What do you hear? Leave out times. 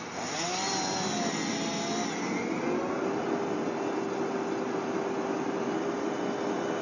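Heavy machinery running steadily.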